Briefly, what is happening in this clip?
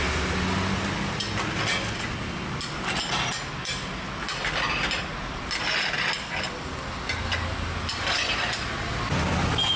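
Steel lids and utensils clinking and knocking against small dosa pans over gas burners, in scattered strokes, with batter sizzling on the hot pans. A low hum of street traffic runs underneath.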